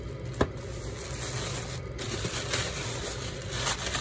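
Tissue paper rustling and crinkling as hands unwrap a package, with a single sharp tap about half a second in.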